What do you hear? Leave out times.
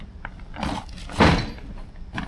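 Knocks and rustling of a packed canopy in its carry bag being handled on a picnic table.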